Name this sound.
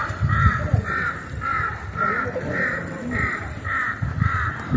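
bird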